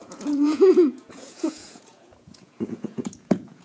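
A closed-mouth 'mm' whimper that wavers up and down in pitch, then a short hiss of breath, then a few small mouth clicks and smacks near the end: someone reacting to very sour candy in the mouth.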